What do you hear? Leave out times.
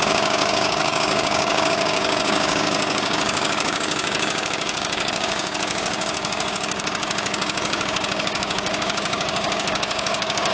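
Freshly rebuilt 15 HP Briggs and Stratton lawn tractor engine running steadily at idle on its first start after the rebuild.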